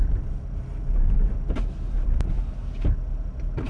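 Car driving, heard from inside the cabin: a steady low road and engine rumble, with a few sharp clicks or knocks spread through it.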